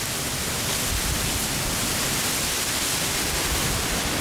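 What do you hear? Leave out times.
A steady outdoor hiss that slowly swells and eases.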